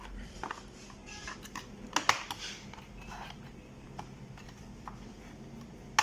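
Scattered clicks and light snaps as the bottom cover of an HP 450 G6 laptop is pried at its edge with a pry tool. The loudest are a close pair about two seconds in and a sharp single click near the end.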